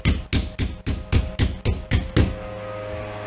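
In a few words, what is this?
knocking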